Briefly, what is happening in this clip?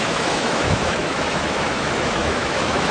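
Pacific Ocean surf washing over and around shoreline rocks, a steady rushing wash of breaking water, with a few brief low thumps of wind on the microphone.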